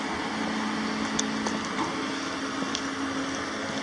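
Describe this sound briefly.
Caterpillar 3126 inline-six diesel engine of a Sterling LT7501 dump truck running steadily at idle.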